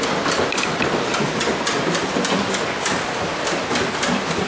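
Cat exercise wheel turning under a walking Bengal cat, giving faint, irregular clicks about two a second.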